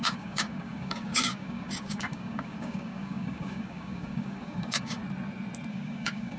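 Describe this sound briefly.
A metal spoon clinking and knocking against a ceramic bowl of soup: about seven short, sharp clinks at irregular intervals.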